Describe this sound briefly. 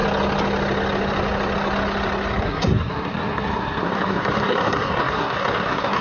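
Scania R500's V8 diesel engine idling steadily.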